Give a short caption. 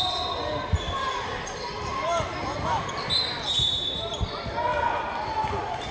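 Basketball game play on a hardwood gym floor: a ball bouncing in scattered knocks, a few short high squeaks, and continuous voices of players and spectators echoing in the large hall.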